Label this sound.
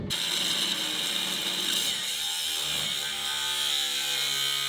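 angle grinder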